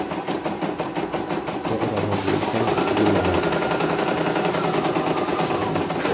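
CNY E900 embroidery machine stitching, its needle working in a fast, even run of strokes while the hoop moves.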